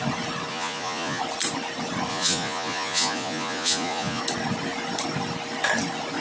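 A knife cutting through crisp taro flower stalks by hand, with the pieces dropping onto a steel plate: about eight sharp clicks, roughly one every three-quarters of a second.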